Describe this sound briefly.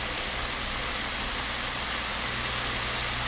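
Steady sizzling of poke greens frying in bacon grease in a pan.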